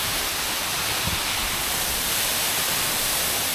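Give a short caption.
Tall waterfall pouring onto rocks at its base: a steady, even rush of falling water.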